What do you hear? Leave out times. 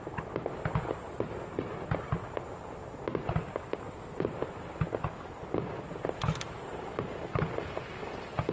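Aerial fireworks finale.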